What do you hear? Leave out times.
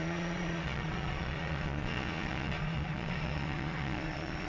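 Porsche 997 GT3 Cup's flat-six racing engine, heard from inside the cockpit at race pace.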